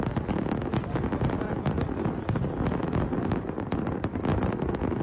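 Fireworks going off in rapid succession: a dense, loud, unbroken run of bangs and crackles, many a second.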